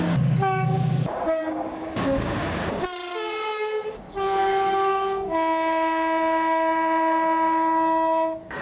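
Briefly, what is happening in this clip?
British diesel locomotive two-tone air horns played as tunes: many rapid short toots switching between high and low notes.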